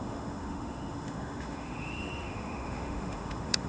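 Electric ducted fan of a Freewing F-4D Phantom RC jet running at low taxi throttle: a thin whine that rises and then falls in pitch over a steady low noise. A sharp click comes near the end.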